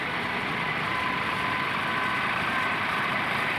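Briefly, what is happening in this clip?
Old tractor engines running as tractors drive slowly across a gravel yard.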